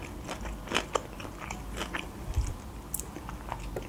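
A mouthful of sushi rolls being chewed, with soft wet mouth clicks and smacks. Near the end comes a short sip through a plastic straw.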